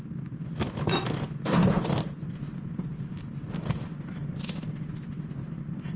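A metal spanner clinks once with a short ring about a second in, among scuffs, shuffling and small knocks as a mechanic shifts on a wheeled creeper under a forage harvester, with a low steady hum underneath.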